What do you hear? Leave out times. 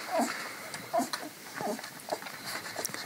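Litter of 16-day-old borzoi puppies nursing, giving faint, frequent short squeaks and grunts with small smacking clicks of suckling.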